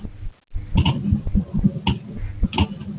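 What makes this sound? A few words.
computer mouse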